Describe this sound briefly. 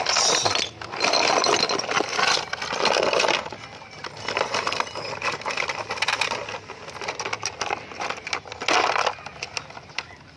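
Broken brick chunks clattering and scraping against each other and against the plastic bed of a toy dump truck as they are handled and loaded, in irregular bursts of knocks with quieter gaps between.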